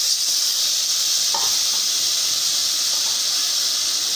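Raw mutton pieces sizzling in hot oil with fried onion and ginger-garlic masala in a pressure cooker, a steady hiss, while a steel ladle stirs them.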